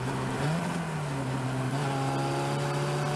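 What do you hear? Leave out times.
Open-wheel formula race car's engine heard from on board at racing speed, revs climbing steadily and dropping sharply at several gear changes, with brief throttle blips.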